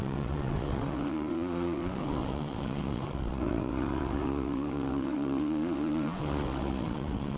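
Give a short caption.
A 250cc four-stroke motocross bike's engine revving hard on a lap of a dirt track, recorded on board.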